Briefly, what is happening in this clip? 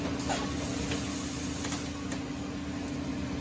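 Plastics-processing machinery running on a factory floor: a steady mechanical din with a constant low hum and a few faint clicks.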